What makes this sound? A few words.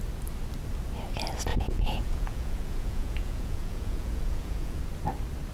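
whisper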